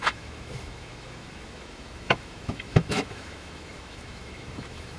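Light knocks and clicks of a hard plastic 3D-printed model and hands on a tabletop: two right at the start, then a group of three or four about two to three seconds in.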